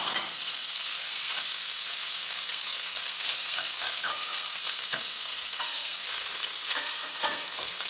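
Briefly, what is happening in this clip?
Cubes of tail fat sizzling steadily as they fry in a hot non-stick pan, stirred with a wooden spatula that knocks against the pan a few times.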